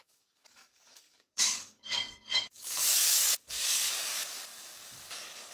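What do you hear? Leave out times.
Plastic cling film being handled.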